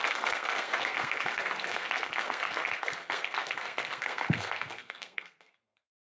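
Audience applauding: many hands clapping steadily, then dying away and stopping shortly before the end.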